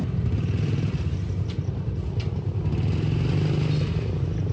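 Small motorbike engine of a homemade three-wheel cargo vehicle running as the vehicle pulls away slowly, a steady pulsing rumble with a few short clattering knocks.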